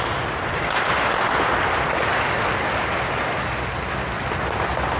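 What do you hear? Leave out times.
Steady rushing noise of a truck-mounted fog cannon's fan blowing water mist.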